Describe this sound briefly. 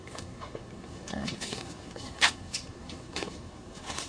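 Scattered small clicks and rustles of handling.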